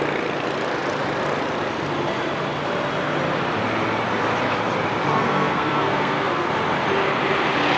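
Steady street traffic, mostly motorbike and scooter engines running together in a continuous hum with no single vehicle standing out.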